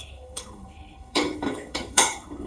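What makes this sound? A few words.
pot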